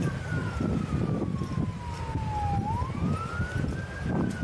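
Emergency vehicle siren wailing: its pitch rises quickly and falls slowly, repeating about every four seconds. Low rumbling noise runs underneath.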